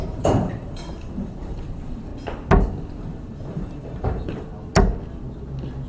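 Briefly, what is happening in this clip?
Steel-tip darts striking a Winmau Blade 6 bristle dartboard.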